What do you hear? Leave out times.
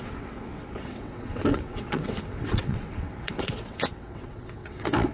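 Passenger door of a Chevrolet Silverado 2500HD pickup being opened.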